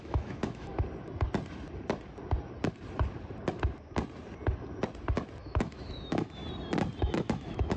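Aerial firework shells bursting in a rapid, irregular run of sharp bangs, several a second, coming thicker in the second half. A thin high whistle falls slowly in pitch over the later bangs.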